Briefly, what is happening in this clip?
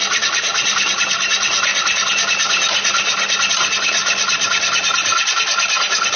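Hacksaw with a 24 teeth-per-inch blade cutting 3/4-inch low carbon steel pipe held in a pipe vise.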